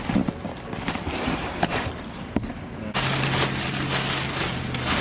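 Plastic bagging and crumpled packing paper rustling and crinkling as they are pulled out of a cardboard box by hand, with sharp crackles. A low steady hum comes in about three seconds in, when the rustling also gets louder.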